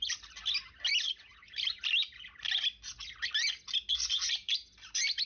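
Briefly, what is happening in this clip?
Lovebirds chattering as they doze side by side: a continuous stream of quick, high chirps and squeaks.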